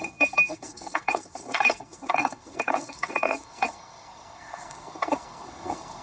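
Garlic cloves being crushed with a stone roller on a flat grinding stone: a quick run of sharp knocks with a ringing clink, stopping about three and a half seconds in, then a few scattered lighter taps.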